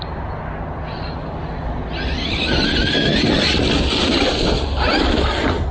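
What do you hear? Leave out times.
Traxxas E-Revo 2 RC monster truck's electric motor whining, rising and falling in pitch as the truck is driven hard over leaf litter, with a rushing noise from the tyres.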